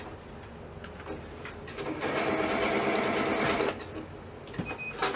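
Sewing machine stitching a knit sleeve hem with a double (twin) needle. After a quieter pause with a few small clicks, it runs steadily for about two seconds, starting about one and a half seconds in. It stops, followed by a few clicks near the end.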